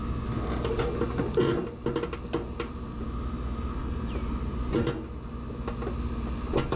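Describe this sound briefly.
Irregular metallic clanks, taps and knocks of hand tools and parts being handled while a condenser fan motor is mounted, over a steady background hum.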